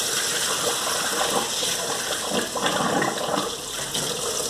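Water from a garden hose gushing and splashing, rinsing dirty radiator water off a car's engine bay; a steady spray with uneven surges.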